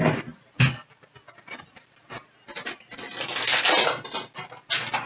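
Trading cards being handled and shuffled: two short flicks of card stock in the first second, then a longer papery rustle from about three seconds in that lasts over a second, and a short rustle near the end.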